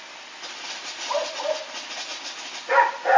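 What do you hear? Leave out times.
A Belgian Malinois barking repeatedly, in bouts of several quick barks separated by short pauses.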